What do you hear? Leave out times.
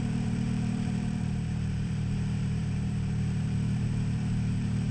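Suzuki SV V-twin motorcycle engine pulling along a winding road.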